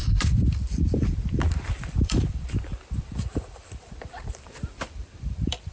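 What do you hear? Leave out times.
Handling sounds from loading a .45 caliber muzzleloading rifle.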